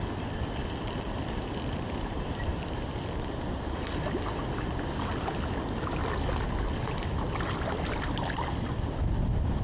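Wind rumbling on the microphone, with small splashes and clicks from a hooked fish being drawn in at the surface. A louder gust of wind comes near the end.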